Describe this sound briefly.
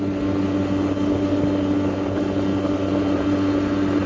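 A boat's engine running steadily at an even speed, a constant hum with an unchanging pitch.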